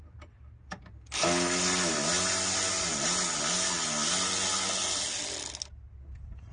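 Power tool motor running for about four and a half seconds, its pitch dipping and recovering several times under load as it backs out the 10 mm bolt holding the AC-line bracket. A few light clicks come before it starts.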